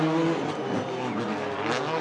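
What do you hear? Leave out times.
Two Audi S1 RX rallycross cars' turbocharged engines revving hard.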